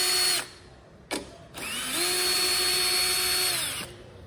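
Power drill spinning out the scooter seat's mounting bolts. One run stops about half a second in; after a short click the drill spins up again near two seconds and winds down about two seconds later.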